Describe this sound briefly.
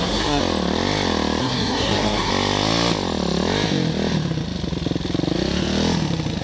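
Dirt bike engine revving up and down repeatedly as it is ridden.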